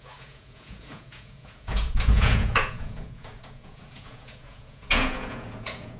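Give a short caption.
Knocks and thumps.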